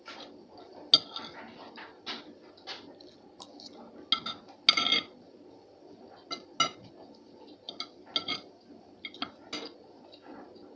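Metal spoon and fork clinking and scraping against a ceramic dinner plate while eating, a dozen or so sharp clinks at irregular intervals, the loudest about half a second in and a ringing cluster around four and a half seconds in.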